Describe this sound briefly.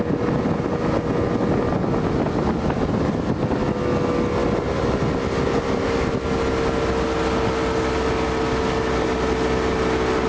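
Motorboat engine running steadily under way.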